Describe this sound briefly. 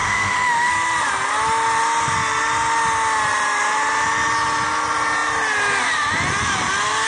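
Kobalt cordless electric chainsaw cutting a downed oak log: a steady motor whine whose pitch sags several times as the chain loads up in the cut.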